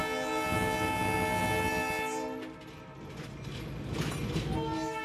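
Budd RDC railcar's multi-note air horn sounding a long chord that stops about two and a half seconds in, then a second long blast starting near the end, over the low rumble of the railcar.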